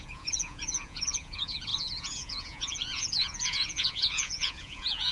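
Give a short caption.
Wild birds singing and chirping together, a dense run of quick high notes and trills from several songbirds.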